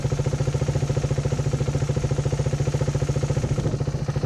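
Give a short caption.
Suzuki Raider 150's single-cylinder four-stroke engine idling on a freshly fitted Koso EVO 30mm flat-slide carburettor while its idle and air-mixture screws are being set.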